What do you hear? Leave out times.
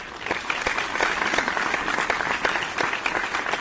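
Crowd applause: many hands clapping in a dense patter.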